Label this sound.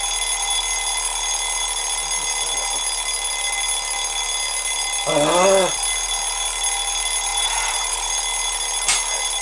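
phone alarm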